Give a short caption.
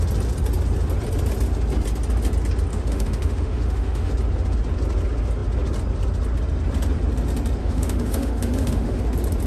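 Motorhome driving at road speed, heard from inside the cab: a steady low rumble of engine and tyre noise.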